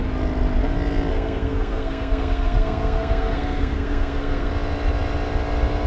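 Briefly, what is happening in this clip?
2019 Yamaha MT-10's crossplane inline-four engine running under way with its catalytic converter deleted, heard from the rider's seat with wind noise. Its pitch mostly holds steady with small steps.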